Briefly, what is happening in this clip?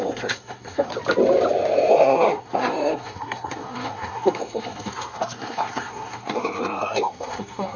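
Flock of desi hens clucking and calling, many short overlapping calls throughout, with scattered light clicks.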